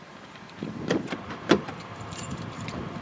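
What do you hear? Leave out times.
Keys jangling, with a string of sharp clicks and knocks.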